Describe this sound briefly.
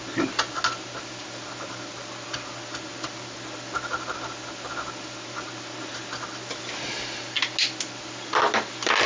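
Small tools and parts handled on a workbench: scattered taps and clicks over a faint steady hum.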